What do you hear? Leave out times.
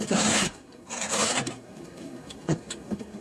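Rummaging through a wooden box of metal parts and lifting out a car windshield wiper motor with its metal linkage.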